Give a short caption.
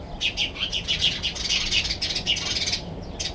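House sparrows chirping.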